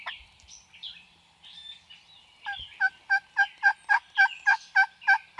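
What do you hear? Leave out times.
Wild turkey yelping.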